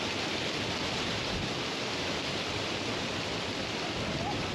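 Freight train tank wagons rolling past on narrow-gauge track: a steady rushing noise with a low rumble underneath.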